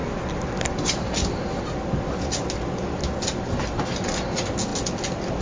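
Ferrets' claws clicking on a tiled floor as they scamper: an irregular scatter of sharp little ticks that come thicker near the end, with a single soft thump just before the end.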